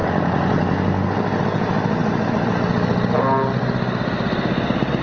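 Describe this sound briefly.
Scania V8 truck engines with open exhaust pipes pulling away and accelerating, a deep rumble whose note climbs and drops off briefly between pulls, as at gear changes. Two trucks are heard, one after the other.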